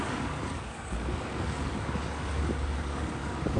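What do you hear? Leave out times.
Liugong B160C crawler bulldozer's diesel engine running under load while pushing a mound of soil, with a deep rumble and irregular clanking.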